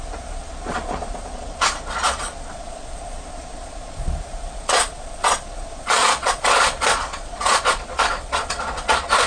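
Small metal hand tools clinking against each other as they are picked through: a few light clicks at first, then a quick run of sharp clinks from about halfway in.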